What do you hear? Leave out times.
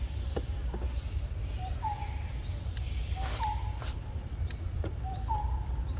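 Forest ambience of insect and bird calls.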